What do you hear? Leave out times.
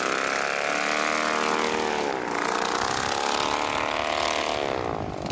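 Airboat's twin-engine air-propulsion unit running hard, its two engines turning a 1250 mm wooden propeller.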